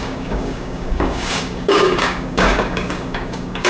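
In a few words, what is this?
blender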